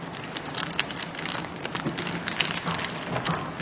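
Sheets of paper rustling and being leafed through at a table close to the microphones, an irregular run of short crackles.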